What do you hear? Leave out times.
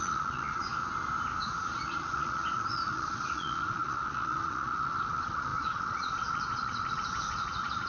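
Chorus of Brood X 17-year periodical cicadas.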